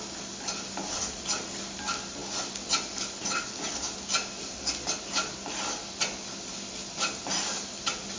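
A wooden slotted spatula stirs diced onion, carrot and capsicum in a nonstick pan, making short scrapes and taps against the pan about once or twice a second. Under them the vegetables sizzle steadily as they fry in oil.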